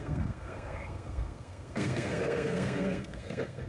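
Wind and handling noise on a handheld camera's microphone as it is swung about: brief low rumbles in the first half, then a rustle of clothing against the microphone from about halfway through, lasting a second and a half.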